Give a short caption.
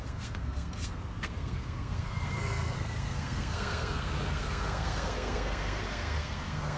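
Road traffic passing close by: a steady rumble of vehicles on the road.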